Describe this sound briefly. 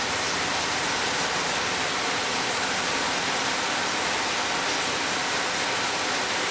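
KFG 320 CNC bevel gear milling machine cutting a straight bevel gear with its two interlocking disc cutter heads under a flood of cutting oil: a steady rushing hiss of oil spray and cutting.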